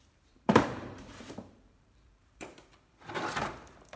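Handling of a hard plastic power-tool carry case: a loud thunk a little under a second in as it is set down, then a click and a scraping rustle near the end.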